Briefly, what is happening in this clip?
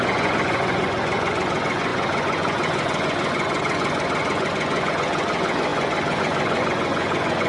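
Simulated tractor engine sound played through the speaker of a remote-control toy tractor, a steady idling and running rumble.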